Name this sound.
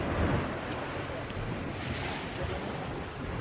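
wind and surf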